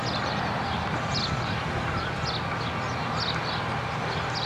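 Hitachi excavator's diesel engine running steadily, with repeated short high chirps over it.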